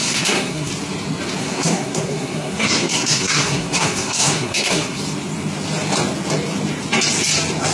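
Mushroom substrate bagging machinery running: a steady motor hum with irregular sharp clacks and knocks from the mechanism.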